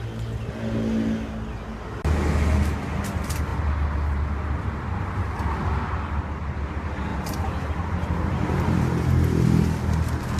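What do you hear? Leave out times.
A motor vehicle engine running with a steady low rumble.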